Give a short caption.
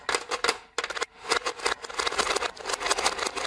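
Marbles rolling down the wavy grooves of a wooden marble-run slope: a continuous dense rattle of clicks as they knock against each other and the wood.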